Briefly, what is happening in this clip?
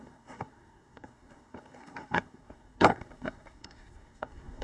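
Irregular metal clicks and clinks of a ratchet, extension and socket being worked on 10 mm bolts.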